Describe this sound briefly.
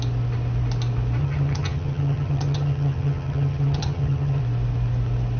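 Computer mouse clicking.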